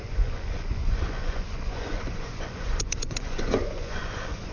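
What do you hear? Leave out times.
Mountain bike being ridden, heard from a handlebar-mounted camera: tyre rumble and wind on the microphone.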